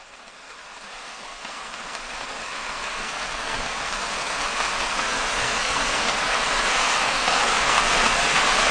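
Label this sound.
rain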